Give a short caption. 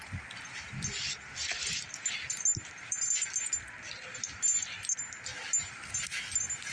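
Footsteps and the rustle of brush as someone walks through wet scrub.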